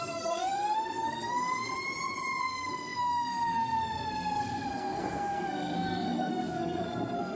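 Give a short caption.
Fire truck siren wailing as fire apparatus drive past.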